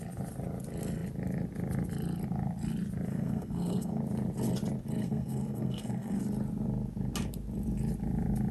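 Young kitten purring steadily in a low, even rhythm.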